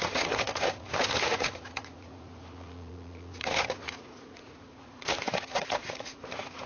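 Handling noise: clusters of sharp crackles and clicks from a plastic zip-top sandwich bag being handled and the camera jostling, busiest in the first two seconds, then a few separate clicks.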